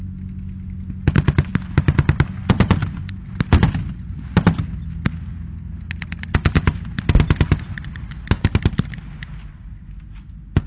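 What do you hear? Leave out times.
Machine guns firing blanks in repeated bursts of rapid shots, with short pauses between bursts, over the steady low drone of tank engines.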